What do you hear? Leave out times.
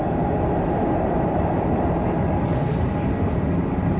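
Cabin noise inside an EDI Comeng electric suburban train running on elevated track: a steady rumble of wheels and running gear.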